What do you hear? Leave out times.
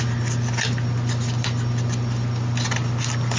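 A few sharp clicks and light handling noises as a lip gloss package is opened, over a steady low hum.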